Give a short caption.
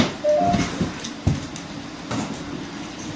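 Scattered knocks and clicks.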